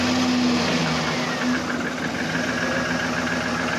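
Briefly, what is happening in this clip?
A 2011 Chevrolet Silverado's 5.3-litre V8 starting.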